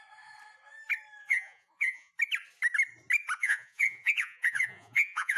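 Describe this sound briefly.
Yellow-vented bulbul calling.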